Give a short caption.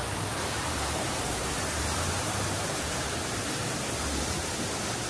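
Steady rush of fast, high-running water from the flooded stream at the water-powered grist mill, with uneven low rumbling underneath.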